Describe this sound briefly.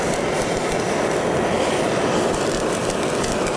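Handheld butane torch flame running with a steady rushing hiss as it sears sauced chicken feet skewers.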